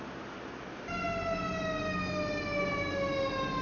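Steady rush of an electric fan, then a fire truck's siren sounding abruptly about a second in: one wailing tone that falls slowly in pitch for nearly three seconds, then sweeps sharply up near the end.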